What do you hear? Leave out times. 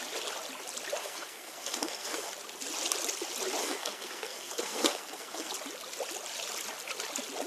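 Small lake waves lapping and splashing unevenly against a rocky shoreline, with a couple of sharper slaps.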